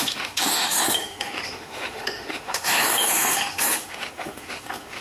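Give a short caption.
A person slurping and chewing spicy duck intestines eaten with chopsticks: a run of short sudden slurps and bites with three longer slurps spread through, and light clinks of chopsticks on a ceramic bowl.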